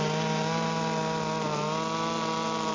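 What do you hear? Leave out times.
Zenoah BCZ261 brush cutter's 25.4 cc two-stroke engine running at high revs while its nylon cutter head cuts grass.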